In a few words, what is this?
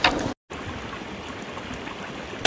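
rifle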